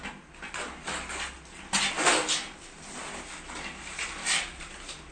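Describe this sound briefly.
A kitten's claws scratching and scrabbling on a cardboard box as it climbs the side, in a few short scratchy bursts.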